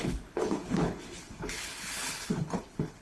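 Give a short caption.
A lid being fitted onto a bowl of floured squash slices: a few soft, irregular knocks and clicks.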